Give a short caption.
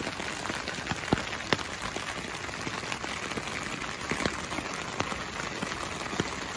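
Rain falling on a hammock's rain tarp, heard from underneath it.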